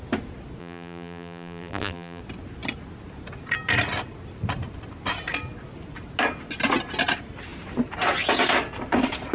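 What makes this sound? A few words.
packing gear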